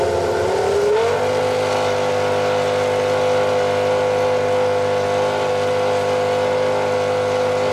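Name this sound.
race car engine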